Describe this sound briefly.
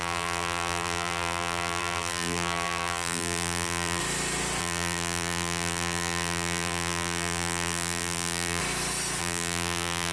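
Hand-held cutoff tool running and cutting into the rusted steel rocker panel of a Datsun 1600, throwing sparks. It runs continuously.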